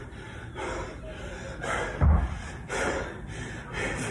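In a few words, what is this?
breathing, dumbbell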